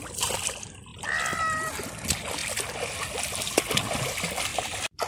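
River water splashing and sloshing as a wading adult swings a small child round through it.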